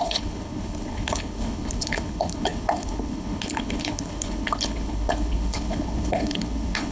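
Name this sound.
clicking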